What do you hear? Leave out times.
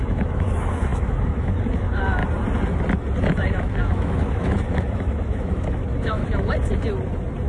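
Steady low rumble of a motorhome's engine and road noise, heard inside the cab while it is driven along the highway.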